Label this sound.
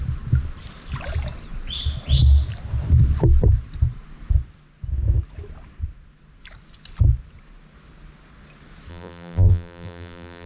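boat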